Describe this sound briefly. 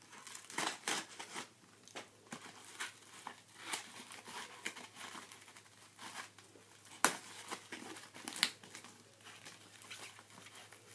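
The wrapping on a cardboard box of coconut hookah charcoal being slit with a knife and pulled open: irregular crinkling and tearing, with a few sharp clicks.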